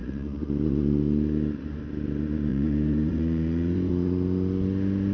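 Suzuki GSX-R motorcycle engine under way: the revs rise about half a second in, dip briefly at a gear change, then the engine pulls steadily with its pitch slowly rising until the throttle is eased near the end.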